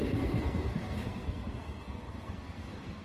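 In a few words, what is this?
train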